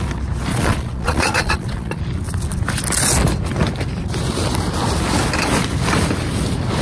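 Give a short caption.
Handling of a tent and its storage bag.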